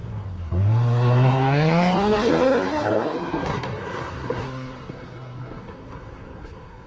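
Sports car accelerating hard: the engine note climbs steadily in pitch for about three seconds, breaks off at a gear change, then fades as the car pulls away.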